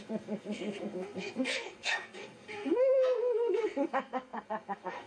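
Yorkshire Terrier puppies play-fighting, with a quick run of yapping and growling and sharp yips.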